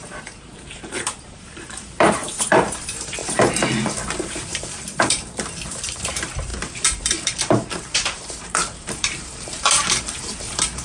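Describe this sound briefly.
Irregular clinks, clanks and scrapes of hands and metal rings against large stainless steel plates as rice is scooped up by hand, a few clanks much louder than the rest.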